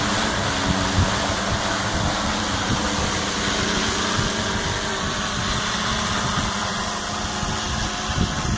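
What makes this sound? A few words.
drone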